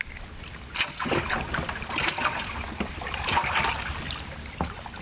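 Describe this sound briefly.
Water splashing and sloshing against a small wooden boat's hull, with wind rumbling on the microphone.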